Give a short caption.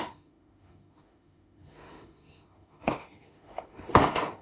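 Cardboard boxes being opened and handled, and plastic-bodied LS Metasol magnetic contactors taken out and set down on a tabletop: irregular rustles, clicks and knocks.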